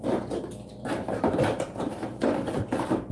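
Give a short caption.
Handling noise on a worktable.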